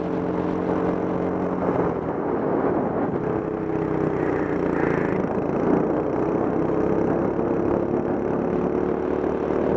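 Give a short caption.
Go-kart engine running hard under the driver, its pitch falling and climbing again several times as the kart slows and speeds up around the lap.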